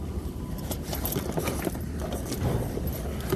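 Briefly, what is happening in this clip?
Metal hardware on soft fabric tool totes, the zipper pulls, clips and buckles, jingling and clicking irregularly as the bags are handled and shifted on the shelf, over a low steady hum.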